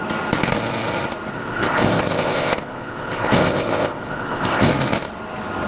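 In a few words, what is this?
welder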